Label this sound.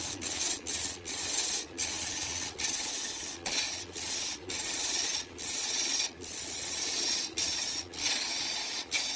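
wood lathe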